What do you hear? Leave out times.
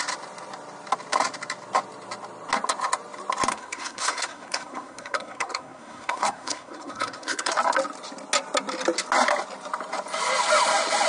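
Workshop handling sounds: repeated clicks, knocks and clatter of hand tools and hardware.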